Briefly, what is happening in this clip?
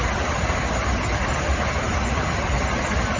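Steady rush of air and engine noise inside an airliner's cockpit at cruise altitude, an even hiss over a deep constant rumble.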